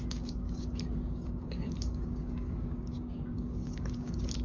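Scattered crinkles and small clicks from a stainless steel watch bracelet being handled in its clear protective plastic film.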